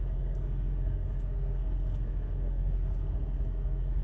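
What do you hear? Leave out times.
Semi truck's diesel engine idling, heard inside the cab as a steady low rumble.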